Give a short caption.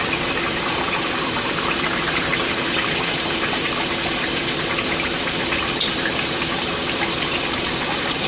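Apple-filled egg rolls deep-frying in hot vegetable oil in a pot: the oil sizzles and bubbles steadily around them, with a few sharp pops.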